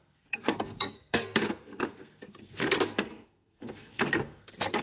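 Wooden-handled hammers clattering against each other and the sides of a wooden toolbox tray as a hand rummages through them: irregular knocks and clacks, about ten in all, some with a brief metallic ring.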